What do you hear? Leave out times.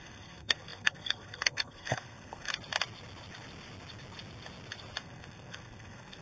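Two hedgehogs eating from a plastic dish.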